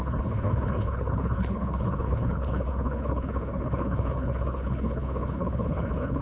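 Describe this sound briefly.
Steady low rumble of water noise picked up by a submerged camera on a deep-sea dive, with a few faint clicks.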